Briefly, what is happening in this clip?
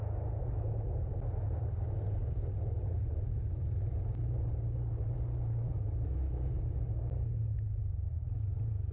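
Off-road vehicle engine running along a rocky trail under a steady low rumble, the engine note rising and falling with the throttle.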